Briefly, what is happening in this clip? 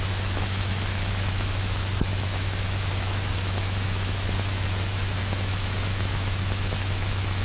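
Steady hiss with a low hum underneath, the background noise of an old film soundtrack.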